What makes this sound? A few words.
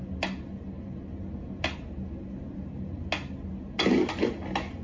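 metronome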